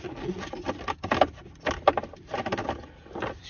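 Plastic cabin air filter cover and filter clicking, knocking and rubbing in their housing as the cover's corner tabs are pushed in and the filter is slid out. The sounds are a string of irregular clicks and scrapes, loudest about one and a half seconds in.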